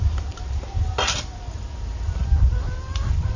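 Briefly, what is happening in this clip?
Chickens clucking faintly in the background over a steady low rumble.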